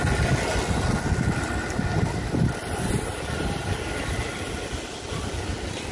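Wind buffeting the microphone while riding a bicycle: an uneven low rumble that rises and falls from moment to moment.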